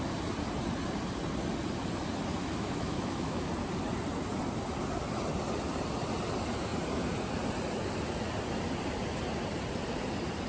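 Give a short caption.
Fast mountain stream rushing over boulders in white water: a loud, steady wash of water noise.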